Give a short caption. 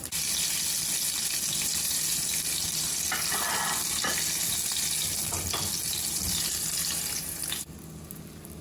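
A crappie fillet frying in oil in a nonstick pan.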